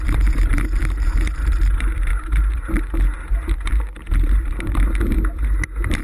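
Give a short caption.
Mountain bike riding over a rocky dirt trail, heard through a handlebar-mounted action camera: loud wind rumble on the microphone with constant small rattles and knocks from the stones.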